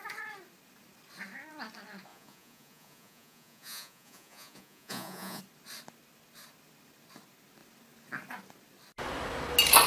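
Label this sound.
cat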